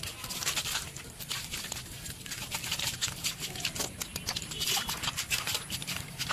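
Wet, irregular squelches and slaps of hands digging and scooping through sticky mud and muddy water in a shallow trench, with bare feet squelching in the mud near the end.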